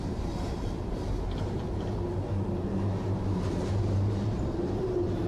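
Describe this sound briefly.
Empty coal hopper cars of a long freight train rolling steadily past: a continuous rumble of steel wheels on the rails, with a humming tone that comes and goes.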